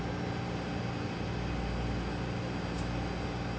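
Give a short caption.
Steady machine hum: several held low tones over an even hiss.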